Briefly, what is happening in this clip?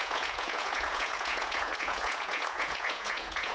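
A few light knocks.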